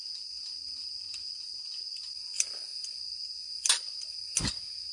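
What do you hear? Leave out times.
Steady chorus of crickets chirping.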